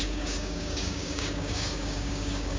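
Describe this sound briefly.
Steady hum and low rumble inside a Berlin U-Bahn H-series train standing at a platform with its doors open, with a few light clicks and knocks.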